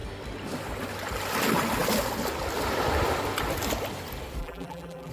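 Sea waves washing in on the rocky shore: the surge swells about one and a half seconds in, stays strong for a couple of seconds and then fades away.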